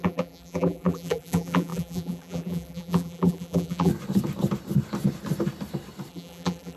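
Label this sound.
screwdriver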